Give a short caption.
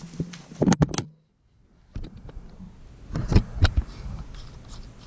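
Handling noises from light bulbs and a lamp fitting: scattered clicks, knocks and scraping.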